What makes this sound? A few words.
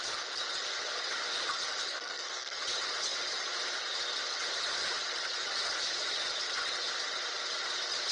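rain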